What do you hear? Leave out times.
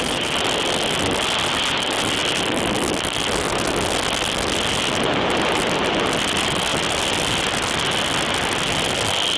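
Kawasaki ZXi jet ski's two-stroke engine running at high revs at full speed, heard onboard as a loud, steady high-pitched whine over rushing water, with wind buffeting the microphone.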